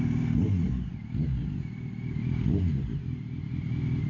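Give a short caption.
Sport motorcycle engine revved hard again and again for a burnout: several rising and falling rev sweeps over a steady running note, with a thin wavering high squeal coming and going.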